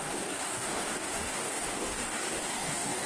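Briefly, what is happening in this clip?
Swollen, fast-flowing muddy river rushing past the bank in flood: a steady rush of water.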